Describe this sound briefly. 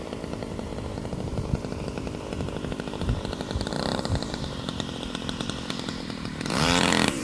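Engine of a 3-metre Seagull Models Piper Cub RC model plane running in flight, its pitch wandering as it manoeuvres.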